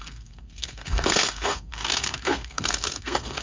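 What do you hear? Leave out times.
Crunchy foam-bead slime being squeezed and kneaded by hand: a dense, irregular crackling of the foam beads and popping of trapped air bubbles, with a few short pauses between squeezes.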